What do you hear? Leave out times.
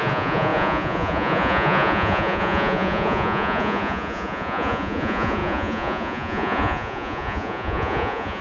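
Four Blue Angels F/A-18 Super Hornet jets flying over in formation.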